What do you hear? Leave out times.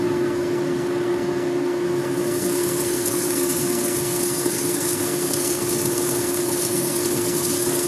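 Woodworking power saw cutting poplar boards down to rough width.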